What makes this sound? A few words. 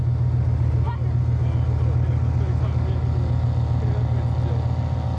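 van engine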